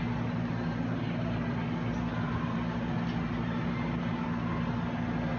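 Steady low mechanical hum with faint indistinct chatter beneath it.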